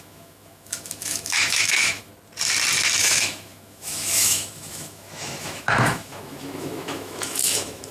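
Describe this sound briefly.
Hand-twisted pepper and salt mills grinding into a jar in a series of short crunching bursts.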